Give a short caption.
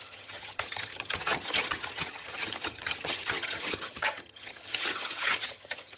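Packing tape on a cardboard box being cut with scissors and ripped off. A few scattered clicks and rustles come first.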